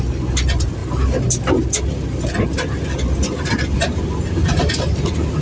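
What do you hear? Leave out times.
A truck's engine running steadily as it drives along a rough road, heard from inside the cab, with frequent short rattles and clicks from the cab.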